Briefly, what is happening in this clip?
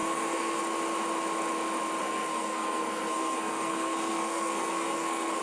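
Steady hum and hiss holding a few constant tones, even in level.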